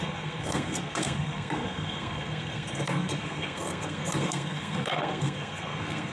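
Large tailor's scissors cutting cloth, about seven sharp clicks at irregular intervals as the blades snap shut. A steady low hum runs underneath.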